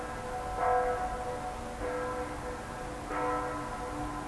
Soundscapes > Nature
Distant Church Bells with Nature/Urban Ambiance
Ambient recording capturing distant church bells ringing softly across a natural soundscape. Recorded on Zoom H4n Pro (stock mics)
rural, church, urban, ambiance, nature, countryside, cars, calm, distant, morning, bells